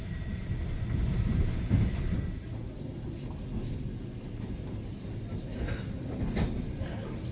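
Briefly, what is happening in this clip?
Old suburban electric train running, heard from inside the carriage: steady rumble with a constant motor hum.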